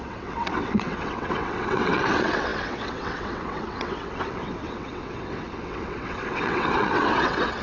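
Radio-controlled model cars running on a dirt track, a hissing sound that swells twice as cars pass, with a single sharp click about half a second in.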